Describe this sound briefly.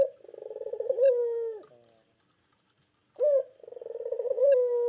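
A caged puter (barbary dove) cooing over and over in a deep voice, about a dozen coos, each a long note falling in pitch.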